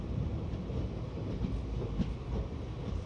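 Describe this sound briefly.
Passenger train running at speed, heard from an open coach door: a steady rumble of wheels on rail with sharp clicks at the rail joints.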